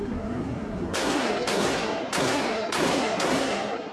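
AR-15 rifle fired five times in a steady series, starting about a second in, roughly one shot every half second. Each shot rings with echo off the concrete walls of the enclosed indoor range.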